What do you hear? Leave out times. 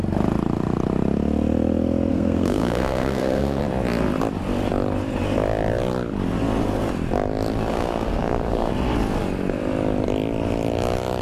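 Yamaha Raptor 700 sport ATV's single-cylinder engine being ridden hard on dirt.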